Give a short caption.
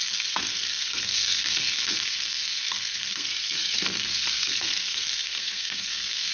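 Chopped garlic and onions sizzling and crackling in hot oil in a metal frying pan, stirred with a wooden spatula that knocks against the pan now and then.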